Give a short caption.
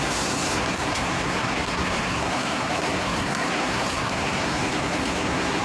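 Steady rain falling: an even hiss with a few small ticks of drops.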